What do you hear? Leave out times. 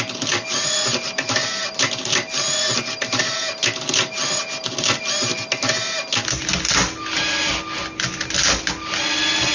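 LEGO Spike Prime robot solving a Rubik's Cube: its motors whir in short runs while the plastic flipper arm and turntable clack, tipping and turning the cube in a fast, irregular series of clicks and knocks.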